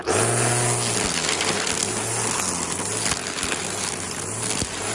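Ryobi 24-volt cordless string trimmer running on an underpowered 18-volt Ridgid battery, its electric motor whirring as the spinning line cuts through weeds. The sound starts suddenly just after the beginning, and its low hum swells and eases about once a second.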